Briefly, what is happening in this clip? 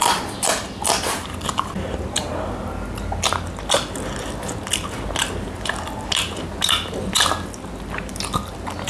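Close-miked eating of a whole fried fish: its crisp, spice-crusted skin crackles and snaps as fingers tear it apart, mixed with crunching and chewing.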